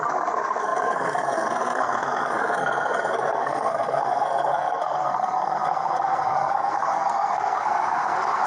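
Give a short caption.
A Hornby Class 50 model diesel locomotive's DCC sound decoder playing a Class 50 diesel engine sound as the train pulls away, running steadily through the model's small onboard speaker.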